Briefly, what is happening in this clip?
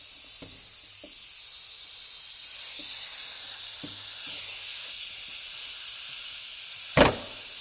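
Air-powered pop-rivet gun on an air hose hissing steadily, with several sharp snaps as rivets are pulled and set.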